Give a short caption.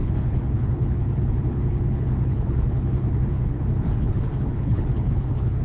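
Steady drone inside a semi truck's cab cruising at highway speed: diesel engine and road noise.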